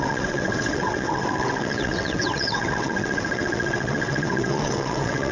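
An insect trills steadily at one pitch, a rapid, even buzz that drops out briefly about four and a half seconds in and then starts again. A few faint high chirps come around one and a half to two and a half seconds in, and just before the end a short, louder call falls in pitch.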